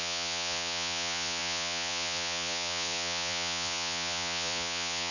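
Steady rushing hiss of flowing water in the rainforest, with a thin, high, steady tone running over it.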